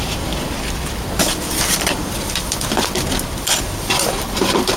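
Small resin orgonite hearts clicking and knocking as they are worked out of a flexible heart-shaped mould over a cardboard box: a scatter of light clicks starting about one and a half seconds in, closest together and loudest near the end.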